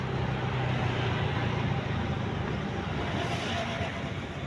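Motorcycle running at low riding speed, a steady engine note under road and wind noise, heard from the rider's seat.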